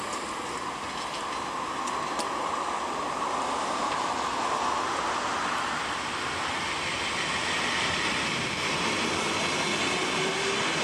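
Saltsjöbanan electric commuter train pulling away from the platform and running past, its rumble and rail noise building steadily. A faint rising whine comes in late on.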